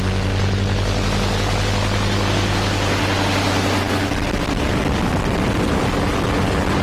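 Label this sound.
rotary engine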